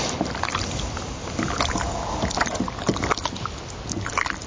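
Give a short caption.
Hands squelching and sloshing raw chicken breasts through an oily mustard-and-lemon marinade in a glass bowl: a run of irregular wet squishes and small clicks as the meat is kneaded and turned.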